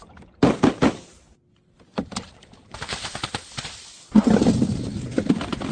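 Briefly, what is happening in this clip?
Glass bottles and other objects being smashed and crushed, a run of loud crunching and shattering. It comes in several separate stretches that start and stop abruptly.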